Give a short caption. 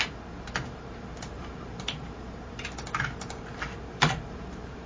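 Computer keyboard keys pressed one at a time at irregular intervals.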